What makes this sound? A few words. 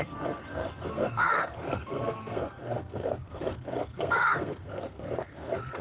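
bird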